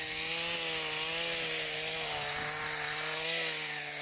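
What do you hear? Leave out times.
Chainsaw.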